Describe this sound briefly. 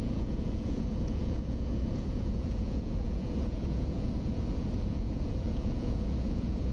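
Jet airliner cabin noise heard from inside the cabin: a steady, loud low rumble of engines and airflow with a faint constant hum, unchanging throughout.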